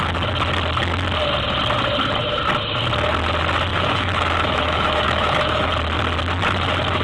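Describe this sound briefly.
Yamaha Big Bear 400 ATV's single-cylinder four-stroke engine running steadily at a low, even pitch as the quad is ridden, with no revving.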